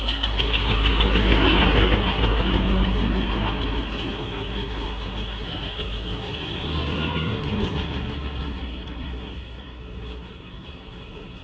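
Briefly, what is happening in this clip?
Two diesel-hydraulic locomotives, Class 35 Hymek D7076 leading Class 42 Warship D832 'Onslaught', pull a train away and past the listener. Their engine noise builds.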